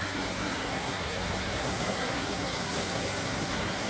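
A loud air hiss cuts off abruptly a moment in, leaving a steady low machine hum of the body shop.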